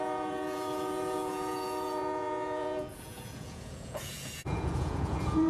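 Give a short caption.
Diesel locomotive's multi-chime air horn sounding a series of long blasts, separated by brief breaks, as the train approaches.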